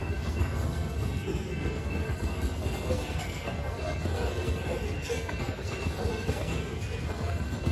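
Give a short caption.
Freight train of covered hopper cars rolling past close by: a loud, steady rumble of steel wheels on rail with continuous clickety-clack clatter, and a faint steady high ringing over it.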